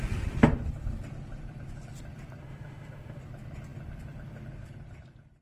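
Electric oven running with a steady low hum, its fan and element working on a tray of simit. Near the start there is a short rustle and a sharp click as the tray is set in place.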